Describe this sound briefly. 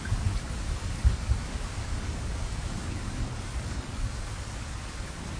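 Recorded thunderstorm: steady rain with low rumbles of thunder.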